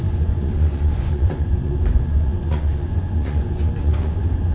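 Steady low rumble of a moving train heard from inside a passenger cabin, with a few faint clicks.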